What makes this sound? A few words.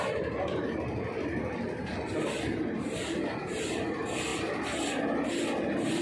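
voices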